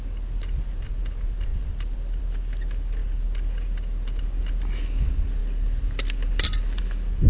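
Scattered light clicks and ticks of hands working loose the plastic radiator shroud and its screw on a motorcycle, with a sharper crackle about five and a half seconds in and a dull knock near the end, over a steady low rumble.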